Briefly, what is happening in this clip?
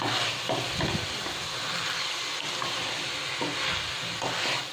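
A spatula stirring and scraping boiled potatoes and French beans around a nonstick kadai over a steady sizzle of frying oil, with occasional short knocks of the spatula against the pan.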